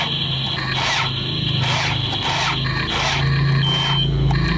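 Tracked RC toy excavator straining under load as it tows a train of loaded toy trucks through mud: a steady low motor hum with a rasping crunch about every 0.7 seconds, and a brief high beep near the end.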